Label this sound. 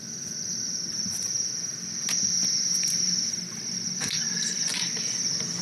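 bird flock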